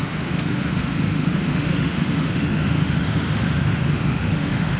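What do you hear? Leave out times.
Steady outdoor background noise: a low, even rumble with a constant high-pitched drone above it, and no distinct animal calls or knocks.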